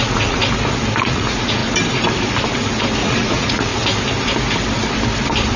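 Kachoris deep-frying in a kadai of oil on a low flame: a quiet crackle of scattered small pops and ticks, with one sharper click about one and a half seconds in.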